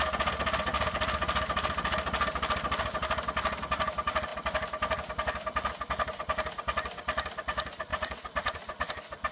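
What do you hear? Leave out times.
Live-steam 4-6-0 model locomotive running on compressed air with its wheels spinning free on blocks: rapid, regular exhaust beats of air from the cylinders, with a steady tone underneath, the even beat of correctly set valves.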